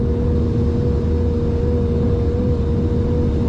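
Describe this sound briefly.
Audi R8 twin-turbo V10 heard from inside the cabin, cruising flat out at about 220 km/h: a steady, unchanging engine drone over a heavy low rumble of road and wind noise.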